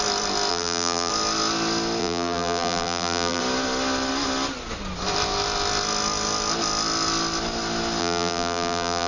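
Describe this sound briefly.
Mini Cooper S race car's four-cylinder engine at racing speed, recorded onboard.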